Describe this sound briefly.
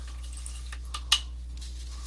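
Paintbrush working oil paint on the palette: soft scraping with a few light clicks and taps.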